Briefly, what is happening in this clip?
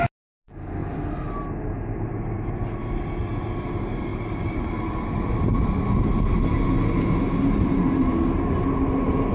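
Deutsche Bahn ICE high-speed electric train's traction motors whining, several tones climbing slowly in pitch as the train gathers speed.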